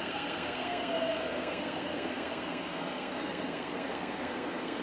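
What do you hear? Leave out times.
Subway train approaching through the tunnel, growing steadily louder, with slow falling whines.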